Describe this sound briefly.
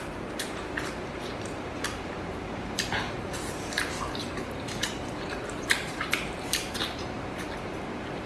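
Close-miked eating of sauce-coated clam meat: wet chewing and slurping with many short, sharp clicks and smacks.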